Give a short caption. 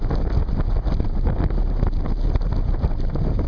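Wind buffeting a handlebar-mounted camera's microphone as a mountain bike rolls along a rough dirt track, with the bike rattling and knocking over the bumps throughout.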